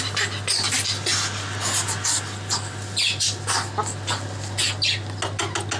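Umbrella cockatoo in its puffed-up, crest-raised 'monster' display, giving a run of short, harsh breathy hisses and huffs, several a second, loudest near the end.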